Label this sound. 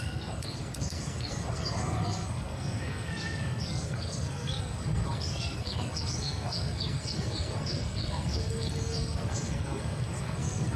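bird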